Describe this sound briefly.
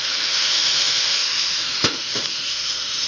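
Freshly added diced tomato and bell peppers sizzling in hot butter in a frying pan, a steady hiss.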